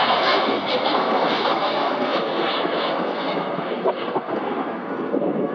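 Jet engines of a landing Boeing 787 Dreamliner airliner: a steady rushing noise as it passes low on final approach and touches down, slowly fading.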